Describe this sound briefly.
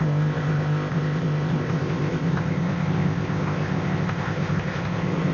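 BMW E30 1.6 four-cylinder engine with a custom-made sport exhaust line, heard from inside the cabin while the car accelerates.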